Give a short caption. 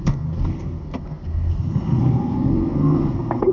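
Car engine accelerating, heard from inside the cabin.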